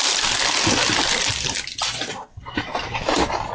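Cellophane shrink wrap crinkling as it is pulled off a cardboard trading-card box, dense and crackly for about two seconds. After a short pause, a couple of sharp ticks near the end as the box is handled.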